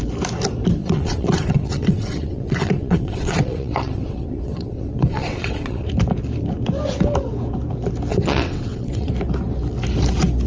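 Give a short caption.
Hands handling and tapping a small plastic container on a tabletop: scattered sharp clicks and taps.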